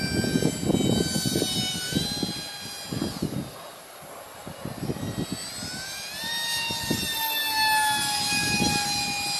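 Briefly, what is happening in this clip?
Electric RC plane's 2205 2300 kV brushless motor and three-blade 5-inch propeller whining in flight.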